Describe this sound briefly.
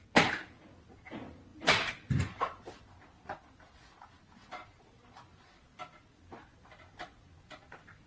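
Scattered light clicks and knocks of small wooden frame pieces and a metal clamp being handled and set in place.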